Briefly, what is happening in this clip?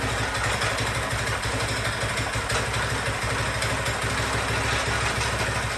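Chopper mini bike's small engine running steadily on its first start, choke on, inside a closed garage. It is bolted straight to the frame without its rubber mounts and shakes a lot.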